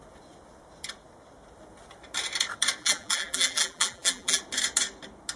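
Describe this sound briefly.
Metal parts of a home-built steel cut-off saw's clamping vise being moved and adjusted by hand, with no motor running.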